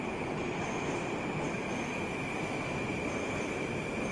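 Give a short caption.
Metro train running on the station track: a steady rumble of wheels on rail with a steady high squeal over it.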